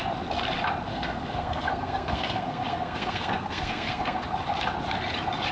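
Small electric motor of a battery-powered cat toy running with a steady whir, its wand rustling and scraping irregularly under the fabric skirt.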